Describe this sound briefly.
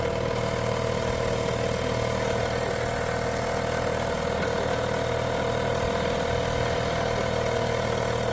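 Small 2 hp Johnson two-stroke outboard motor running steadily at cruising speed, pushing a small boat along the river.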